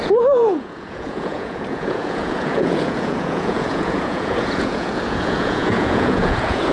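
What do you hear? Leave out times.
Shallow ocean surf breaking and washing over the beach, with wind buffeting the microphone.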